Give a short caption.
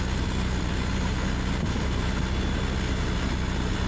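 Creality Falcon 2 22 W diode laser engraver running a plywood cut: a steady rushing of its air-assist and cooling fans over a low hum.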